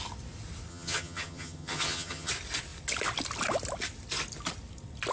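Water splashing and sloshing in an ice-fishing hole as a fish is pulled up through it. There are irregular small splashes and ticks, the loudest a little past halfway and another near the end.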